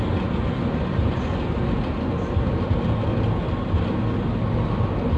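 Moving intercity coach heard from inside: a steady drone of engine and road rumble, with a few short knocks and rattles from bumps along the way.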